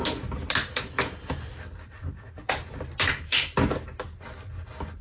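Irregular sharp clicks and knocks of hard plastic being handled as a Beyblade Burst plastic stadium is pressed and fitted together by hand.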